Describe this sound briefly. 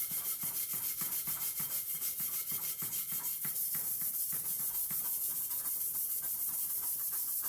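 A blackened metal cooking pot being scrubbed by hand in fast back-and-forth rasping strokes.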